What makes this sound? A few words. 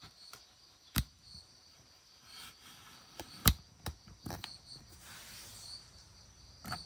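insect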